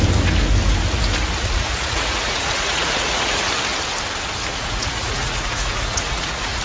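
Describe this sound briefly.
Steady heavy rain, an even hiss.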